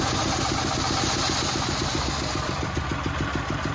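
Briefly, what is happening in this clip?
The 33-horsepower single-cylinder diesel of a three-wheeled công nông dump truck running with a steady, rapid chug while the dump bed tips to unload sand.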